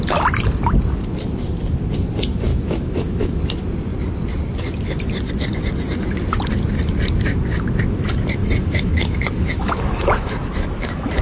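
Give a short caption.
Small knife scraping the scales off a freshly caught sea bream.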